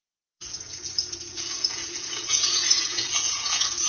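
Minced-meat seekh kababs frying in bubbling oil in a wok: a steady sizzle and crackle that starts abruptly just over half a second in.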